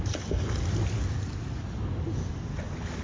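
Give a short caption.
Steady low rumble of wind buffeting the microphone.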